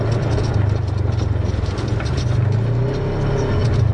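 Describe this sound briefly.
Polaris RZR side-by-side's engine running as it drives over a rocky dirt trail, with scattered knocks and crunches from the tyres on gravel.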